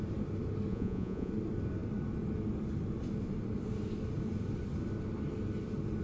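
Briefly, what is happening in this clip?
Steady low hum inside a 789-series electric limited express car standing still at a platform.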